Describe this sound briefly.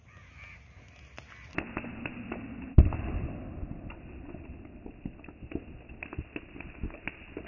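Sodium metal reacting violently with pond water.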